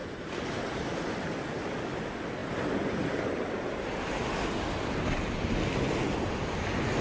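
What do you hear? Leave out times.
Ocean surf.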